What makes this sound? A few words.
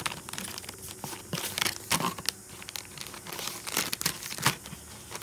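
plastic packaging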